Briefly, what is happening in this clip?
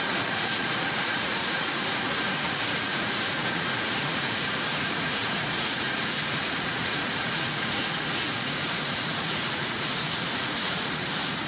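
Electric freight train of closed wagons passing close by.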